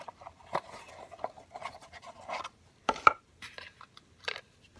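A small gift box being opened and its contents handled: irregular scraping, rubbing and clicks of the box and packaging, with a sharper knock a little after three seconds in.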